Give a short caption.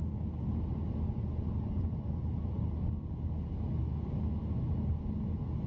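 Steady low rumble of a car driving on a highway, heard from inside the cabin: tyre and engine noise, with no marked changes.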